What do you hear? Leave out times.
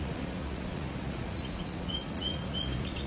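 Caged mixto, a canary-hybrid finch, singing long twittering phrases of fast trills and falling whistled notes, sung clean.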